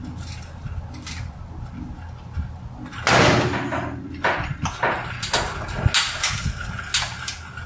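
Metal clanks as a 1956 Chevrolet's front lower control arm and coil spring are let down on a floor jack. A loud bang comes a little over two and a half seconds in, with a short noisy tail, and is followed by a string of sharp knocks.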